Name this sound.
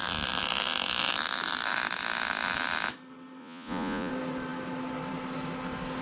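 welder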